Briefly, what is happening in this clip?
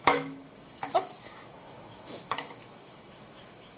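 Metal spoon and fork knocking against a ceramic plate while eating.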